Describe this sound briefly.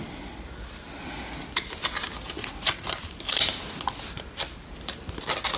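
Folded paper playing cards handled and pressed together in the fingers: a string of sharp clicks and crisp rustles of card stock.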